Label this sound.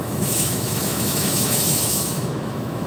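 water tap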